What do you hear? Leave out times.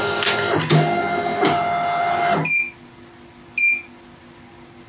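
CNY E900 computerized embroidery machine's embroidery unit driving the hoop carriage.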